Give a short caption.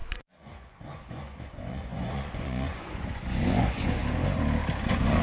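Hard enduro dirt bike engine revving in repeated rising and falling blips that grow louder.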